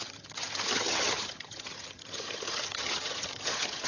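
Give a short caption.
Clear plastic bag crinkling as it is handled and opened and a folded fabric cover-up is pulled out of it. The rustles come in irregular bursts.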